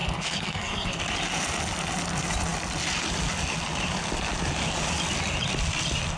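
Lead air-rifle pellets and slugs clicking and rustling inside a plastic bag as they are worked around in a silicone coating, with one louder crinkle or knock about two and a half seconds in. A steady low hum runs underneath.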